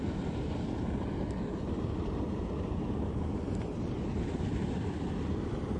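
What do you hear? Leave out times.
Water pouring from a spillway pipe into a creek: a steady, unbroken rushing.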